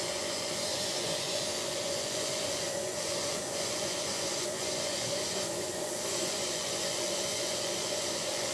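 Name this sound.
dental suction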